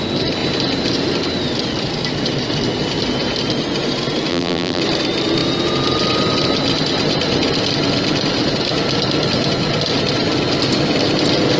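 Cabin noise of a car driving on a snowy road, recorded by its dashcam: steady engine and tyre noise with a faint high whine that climbs, drops about one and a half seconds in, then climbs slowly again, and a light crackle that grows over the second half.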